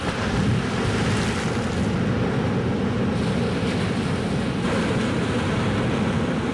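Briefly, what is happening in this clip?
Loud, steady rushing roar of dense noise, like heavy surf, laid on as a film soundscape.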